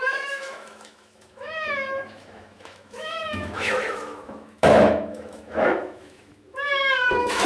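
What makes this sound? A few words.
cat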